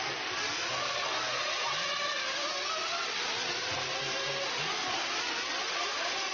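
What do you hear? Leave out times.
Several 1/8-scale nitro truggy engines running at once, their high buzzing notes overlapping in a continuous din that keeps rising and falling as they rev up and ease off.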